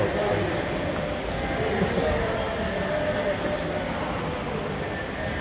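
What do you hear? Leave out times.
Shopping-mall concourse ambience: a steady murmur of distant, indistinct voices over a constant background hum.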